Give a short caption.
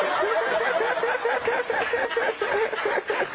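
Studio audience laughing together, many voices at once, without a break.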